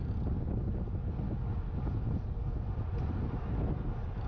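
Steady wind rushing over the microphone of a road cyclist riding at speed, with the hum of the bike's tyres on asphalt.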